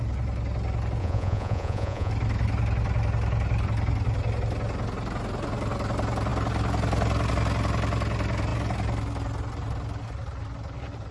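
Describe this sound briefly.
Mitsubishi Canter's 4D33 four-cylinder diesel engine idling.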